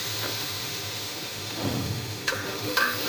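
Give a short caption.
Wet ground onion-tomato masala paste sizzling in hot oil in a steel pot.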